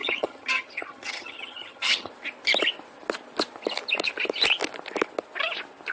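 Budgerigar chattering: a fast, continuous run of short chirps, sharp clicks and warbled notes.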